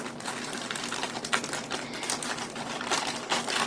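Thin clear plastic packaging around makeup sponges crinkling as hands handle and open it: an irregular run of small crackles and rustles.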